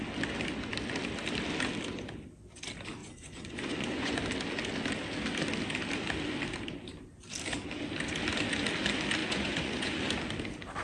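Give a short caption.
Model railway freight cars rolling along the track, a steady rattle of small metal wheels with fine clicking, broken by a few short quiet gaps.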